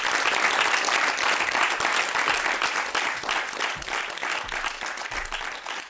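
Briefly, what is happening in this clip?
An audience applauding.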